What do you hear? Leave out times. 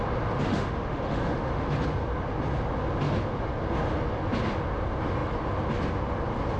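Hankyu 7000 series electric train running at speed, heard from behind the driver's cab.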